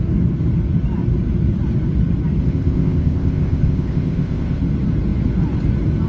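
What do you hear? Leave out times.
Cabin noise inside a Boeing 737-700 on final approach, heard at a window seat over the wing: a steady low rumble of airflow and CFM56-7B engines at approach power, with a faint steady whine from the engines.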